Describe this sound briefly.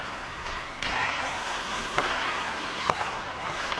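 Ice hockey session: a steady scrape of skate blades on ice with frequent sharp clacks of sticks and pucks and occasional heavier thuds against the boards. Voices are in the background.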